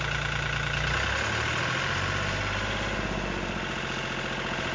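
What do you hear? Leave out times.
Lister ST3 three-cylinder air-cooled diesel engine running steadily, not long after starting.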